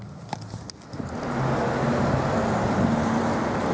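City street traffic: a steady rush of road vehicles, buses and cars, that swells up about a second in and holds, with a faint low engine hum in it.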